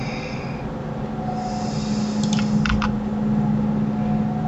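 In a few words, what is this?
computer mouse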